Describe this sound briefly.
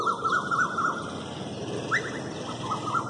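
A cuckoo crying over and over.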